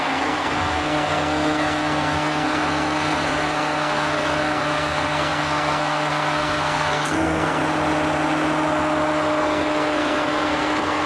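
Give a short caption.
Hand-held immersion blender running steadily, its blade puréeing thick tomato and roasted red pepper soup in a stainless steel pot: a constant motor hum.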